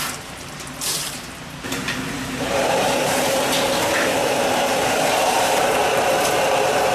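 Water running hard from a tap, turned on about two and a half seconds in after a few brief splashing noises, during the cleaning of fish.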